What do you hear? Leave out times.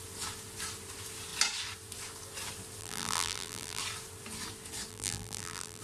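A spoon stirs and scrapes ground spices into frying onions and ginger-garlic paste in a metal kadai.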